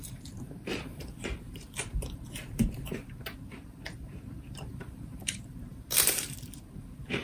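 A person biting into and chewing a crisp cracker, with a quiet run of short crunches throughout. The loudest bite comes about six seconds in, followed by another crunch just over a second later.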